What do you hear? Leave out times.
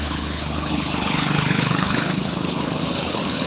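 Motor vehicle engines on a steep climb.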